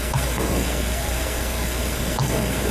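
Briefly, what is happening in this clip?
Computer mouse button clicks.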